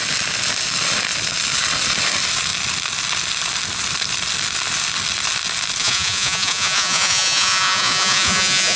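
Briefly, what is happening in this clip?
Beef sizzling as it sears in a hot cast iron skillet over an open wood fire: a steady frying hiss with occasional sharp pops.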